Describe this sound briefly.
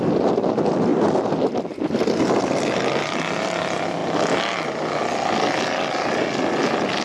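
Tube-frame off-road hill-climb buggy's engine revving hard as it charges up a steep dirt hill.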